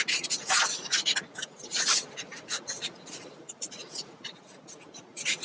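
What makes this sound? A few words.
scissors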